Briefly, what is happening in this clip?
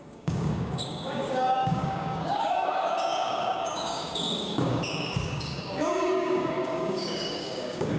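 Indoor volleyball rally in a reverberant sports hall: repeated sharp slaps of the ball being served, passed and hit, with players shouting calls to each other between the hits.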